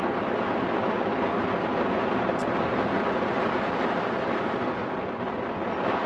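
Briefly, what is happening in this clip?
Steady, loud rush of airflow over a hang glider in flight, buffeting the microphone of the camera mounted on the glider.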